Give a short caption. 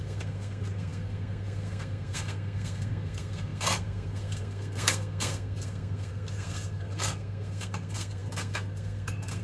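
A spoon scrapes and presses boiled azuki beans through a wire-mesh sieve over a stainless-steel bowl, mashing them for red-bean paste, with an occasional sharp metal click against the sieve or bowl. The beans are a little too firm, which makes slow going. A steady low hum runs underneath.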